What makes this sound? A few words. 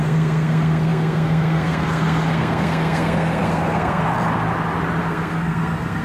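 engine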